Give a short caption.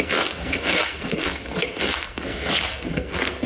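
Freezer frost being bitten and chewed: many short crunches in quick succession.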